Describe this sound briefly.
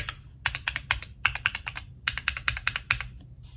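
Typing on a Bakeneko60 60% mechanical keyboard: short runs of keystrokes broken by brief pauses, with a few fast flurries. The case is heard stock and with dampening mods (shelf liner, taped case) that are meant to cut its case ping while keeping the bounce.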